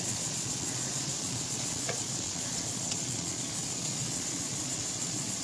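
Steady high insect buzzing over a low steady hum, with a few faint clicks of scissors snipping cast-net mesh about two and three seconds in.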